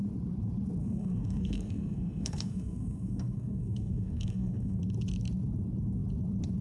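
Steady low rumble of road and engine noise inside a moving Nissan Y50 Fuga 350GT (3.5 L V6) as its tyres run on a wet road, with scattered light ticks every second or so.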